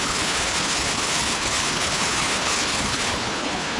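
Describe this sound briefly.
Waterfall pouring onto rock in a narrow grotto, a loud, steady rush of water.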